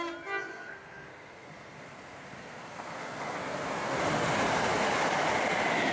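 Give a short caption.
East Coast Class 91 and Mk4 coaches passing at speed.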